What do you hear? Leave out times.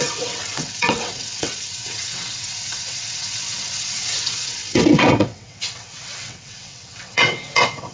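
Wooden spoon stirring diced vegetables in tomato sauce in a nonstick pan, with repeated short scrapes and knocks over the steady sizzle of the simmering stew.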